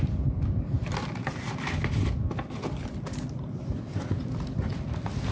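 Paper rustling and light handling noises as banknotes and paper envelopes are moved about on a table.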